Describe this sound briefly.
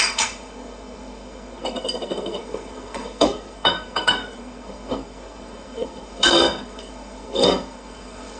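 Raw eggs being set one by one into a glass jar: scattered light clinks and taps of eggshell against glass.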